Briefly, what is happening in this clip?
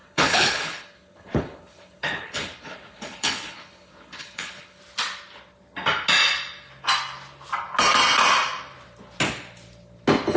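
Dishes and containers clinking and knocking together as they are taken from a cabinet and set down on a stone countertop.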